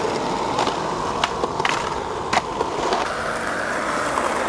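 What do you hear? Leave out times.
Skateboard wheels rolling steadily over concrete.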